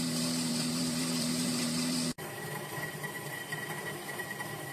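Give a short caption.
Metal-cutting band saws cutting aluminium.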